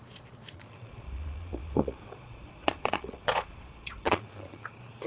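A man sipping a frothy egg-white cocktail and tasting it: scattered small mouth clicks and lip smacks, with a faint low rumble in the middle.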